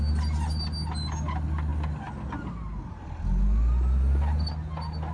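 Komatsu D65PX crawler bulldozer's diesel engine running, with clanking from its steel tracks. About one and a half seconds in, the engine note drops and a whine glides down and back up. Then comes a louder low rumble for about a second before the steady run returns.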